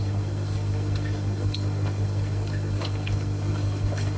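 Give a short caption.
AEG Öko-Lavamat 88840 front-loading washing machine taking in water for a rinse: water splashes and drips onto the laundry in the drum over a steady low machine hum.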